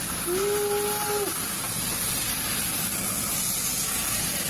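Beef brisket sizzling as it sears in hot olive oil in a metal roasting tray, a steady hiss. About half a second in, a short steady tone sounds for about a second.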